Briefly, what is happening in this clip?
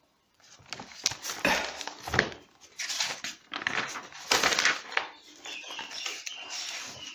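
Paper rustling and crackling as a page of a writing pad is turned over and the fresh sheet handled flat, after a few light clicks and taps.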